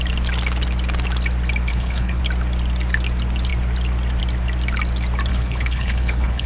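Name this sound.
trickling water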